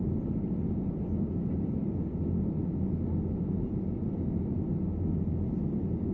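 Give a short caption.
Airliner cabin noise at cruise: a loud, steady low rumble of jet engine and airflow noise with a faint steady whine above it.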